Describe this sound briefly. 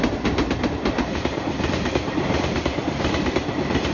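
Freight train of Taki tank wagons hauled by an EH500 electric locomotive passing at fairly high speed. Its wheels clatter over the rail joints in a fast, rhythmic clickety-clack.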